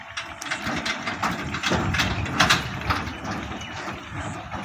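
Folding steel solar-panel trolley frame being closed: its hinged mechanism clatters with irregular metal clicks, louder from about two seconds in.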